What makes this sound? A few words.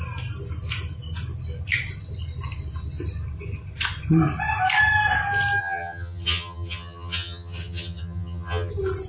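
rooster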